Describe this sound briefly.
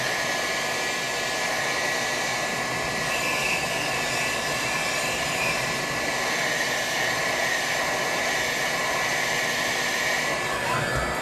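Heat gun running at 650 °C, blowing hot air steadily into a liquid-nitrogen overclocking pot to warm it back up from full pot.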